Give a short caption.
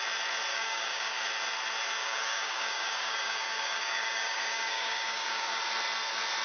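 Golf-club ferrule-finishing machinery, a belt sander and turning machine, running steadily. It makes a constant motor whine with several held tones over an even hiss, with no change in load.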